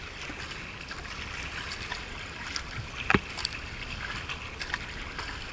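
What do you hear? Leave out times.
Kayak paddle strokes: the blades dipping into and pulling through river water, with steady splashing and dripping and small sharp ticks of water and paddle, plus a little wind on the microphone.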